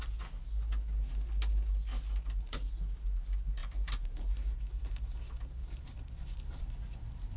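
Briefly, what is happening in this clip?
Flange nuts being fitted by hand onto a steel mounting bracket: scattered sharp metal clicks and clinks.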